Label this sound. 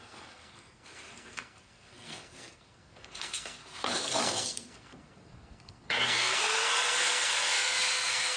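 circular saw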